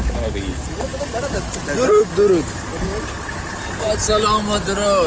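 Men's voices talking over the low, steady rumble of a minibus engine idling.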